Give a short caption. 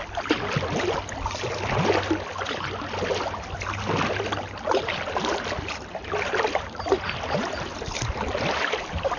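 Kayak paddle strokes: the blades dip and splash in the water again and again with dripping in between, and water moves along the hull.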